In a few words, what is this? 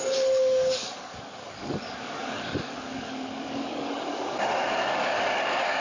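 vehicle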